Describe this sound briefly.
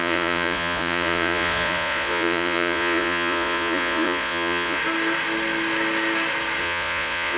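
Electric key-cutting machine running, its vertical cutter milling a key blank to copy a key: a steady whine that drops out briefly a few times, over a grinding hiss.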